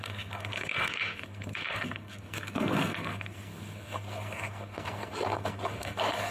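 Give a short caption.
Clear plastic packaging bags crinkling and rustling in irregular bursts as a clamp meter's bagged test leads and accessories are handled and set down.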